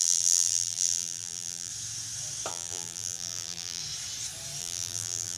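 Pressurised air from a vacuum pump hissing out of a refrigerator's copper tubing or hose, loudest for about the first second and then a steady hiss; the pump's motor hums underneath. The air is being blown through the line to check that a freshly brazed joint isn't blocked.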